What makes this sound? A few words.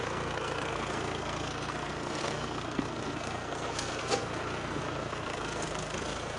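tractor engine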